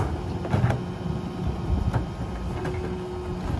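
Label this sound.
garbage truck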